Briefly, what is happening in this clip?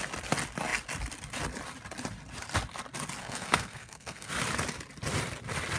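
Thin red gift wrapping crinkling and tearing as a small present is unwrapped by hand: a continuous run of crackles with sharp rips.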